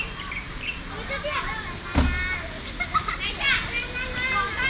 文昌休閒公園, Bade Dist., Taoyuan City - Children play with their father
in the park, Children's play area, Children play with their father, Birds, traffic sound
Taoyuan City, Taiwan, 5 July 2017